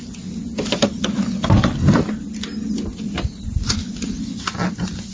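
A car door being opened and someone climbing in: a string of clicks and knocks, with one loud thump just under one and a half seconds in.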